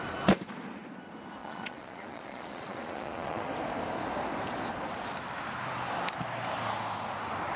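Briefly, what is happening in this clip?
Car transporter lorry and the cars on it burning: a steady roar of flames broken by several sharp bangs as the burning cars explode.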